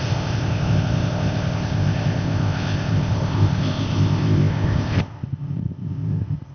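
Freight train of covered hopper cars rolling past close by: a steady, loud rumble of wheels on rail. It cuts off abruptly about five seconds in, leaving a much quieter background.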